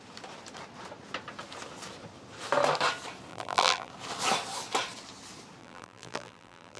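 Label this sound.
plastic bag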